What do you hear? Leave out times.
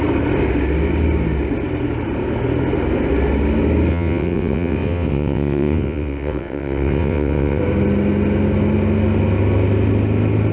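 Triumph Tiger Explorer XRx's three-cylinder engine running under way and pulling up through the revs several times.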